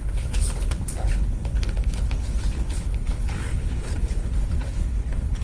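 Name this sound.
clicking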